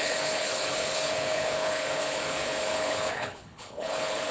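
Ballorex KS-7 electric pressure washer running with the spray gun open: a steady motor whine under the loud hiss of the high-pressure water jet. It cuts out briefly about three and a half seconds in, starts again, and stops at the end.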